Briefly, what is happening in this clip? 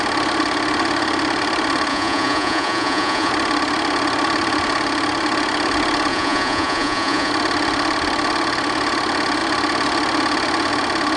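A small machine running steadily: an even mechanical whir with several constant hum tones, like a small motor.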